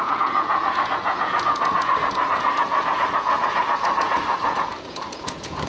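Model BR Standard 4MT steam locomotive's DCC sound decoder playing rapid exhaust chuffs through a small bass-enhanced speaker as it pulls away with a train of coal wagons, with a high note sliding slightly lower. About five seconds in the chuffing turns quieter and more spaced, with sharp clicks of the wheels on the track.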